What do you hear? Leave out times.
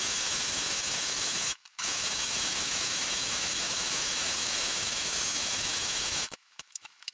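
KitchenAid countertop blender running at speed, puréeing carrots, apple and ginger with added water.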